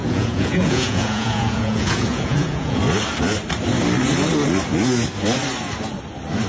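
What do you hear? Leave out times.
Hard enduro dirt bike engines revving in repeated short rising-and-falling blips, with a few sharp knocks among them.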